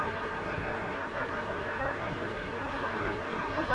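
Steady, low background noise, an even hiss-like bed with a faint steady tone coming up near the end, in a pause between spoken lines.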